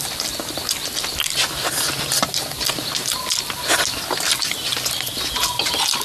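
People chewing and biting into sauce-glazed fried chicken wings: a scattering of small crunches and wet mouth clicks, with no talking.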